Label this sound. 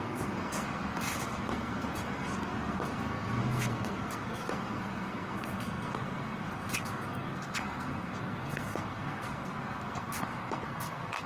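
tennis ball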